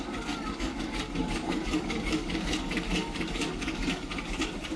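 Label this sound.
machinery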